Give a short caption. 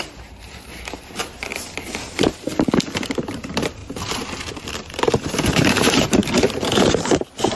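Paper takeout bag crinkling and rustling as it is carried and set down.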